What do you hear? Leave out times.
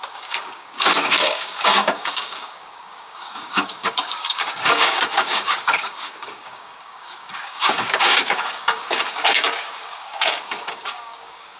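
Irregular knocks, clatter and scraping as a stainless steel sink is worked loose and lifted out of a camper van's kitchen worktop, coming in bursts with short pauses between.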